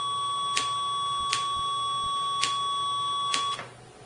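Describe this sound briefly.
Small 4-ohm speaker driven by a PAM8403 class D amplifier board, playing a 15,075 Hz test tone from a phone's tone generator.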